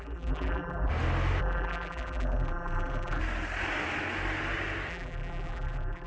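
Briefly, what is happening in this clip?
A light flatbed truck drives past close by.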